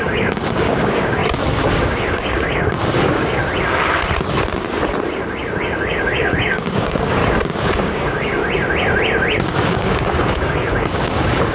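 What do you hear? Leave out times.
Fireworks display: aerial shells banging in quick succession over continuous crackling.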